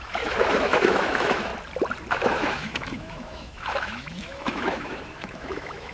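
Water splashing and sloshing in irregular surges as someone wades through shallow water beside a canoe, loudest about half a second in.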